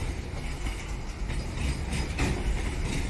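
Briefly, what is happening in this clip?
Rake of BCACBM covered car-carrier wagons rolling past: a steady rumble of steel wheels on the rails with repeated clatter as the bogies cross rail joints.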